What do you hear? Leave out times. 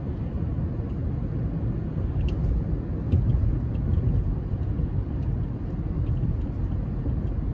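A steady low rumble, with a few faint ticks scattered through it.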